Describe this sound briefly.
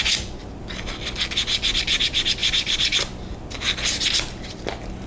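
Hand sanding with a folded strip of 320-grit sandpaper, rubbed in quick back-and-forth strokes over the seam between a revolver's two wooden grip panels to knock off the high spots and even the joint. The strokes come in runs.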